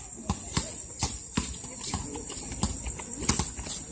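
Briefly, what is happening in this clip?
Sneakered footfalls of several basketball players running on a concrete court.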